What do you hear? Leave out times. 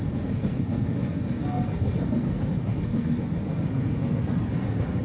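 Steady loud rumble of passenger-train wheels on rails, heard through an open train window at speed as another train's coaches pass close alongside.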